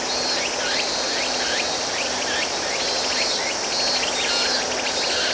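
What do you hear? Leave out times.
Outdoor ambience of insects chirping in short repeated trills, over a steady low hum.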